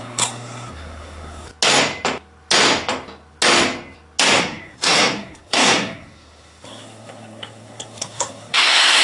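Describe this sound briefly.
Workshop machining sounds: about six sharp metallic knocks.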